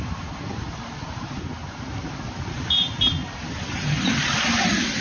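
Road vehicle running along a road with a steady low rumble, two quick high-pitched horn beeps about three seconds in, and a rising hiss of noise near the end.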